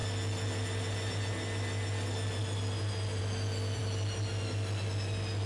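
Front-loading washing machine running, with a loud steady low hum and a high motor whine that slowly falls in pitch.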